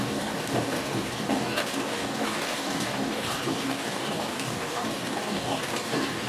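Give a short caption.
Tap running steadily into a bathtub that is already holding water.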